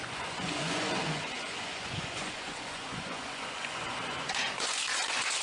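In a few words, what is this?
toy guitar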